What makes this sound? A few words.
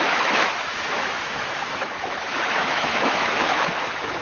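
sea waves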